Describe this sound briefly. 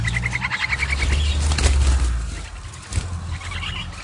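Nestlings begging with rapid, buzzy chirping calls in repeated short bursts.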